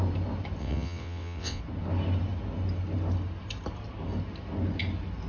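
Low rumbling noise from neighbouring renovation work, rising and falling unevenly, with a few light clinks of a fork and spoon against a noodle bowl.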